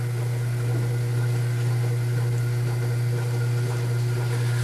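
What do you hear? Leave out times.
A steady low hum, unchanging throughout.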